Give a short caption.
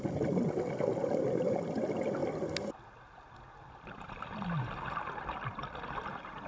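Muffled underwater sound picked up through a camera housing: faint water noise that changes abruptly several times.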